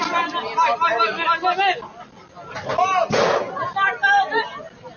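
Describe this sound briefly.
Players and coaches shouting and calling out on a soccer field.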